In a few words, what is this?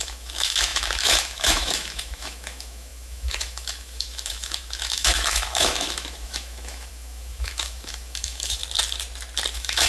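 card pack wrapper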